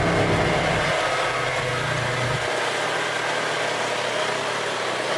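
Side-by-side UTV engine running steadily while wading through floodwater, with a steady rush of splashing water; the deep part of the engine note drops away about two and a half seconds in.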